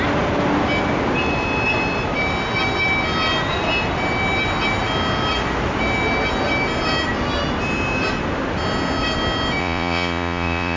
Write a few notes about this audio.
Buskers, Sony ECM-MS907, Sony Hi-MD MZ-RH1